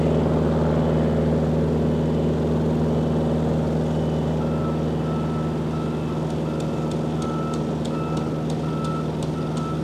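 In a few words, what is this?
floatplane engine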